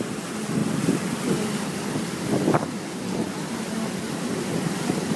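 Wind buffeting the microphone over the steady rush of a boat's churning wake.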